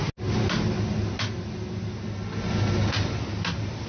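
Cleaver chopping lamb on a wooden tree-stump block: four sharp knocks at uneven intervals over a steady low hum, after a brief cut-out of the sound near the start.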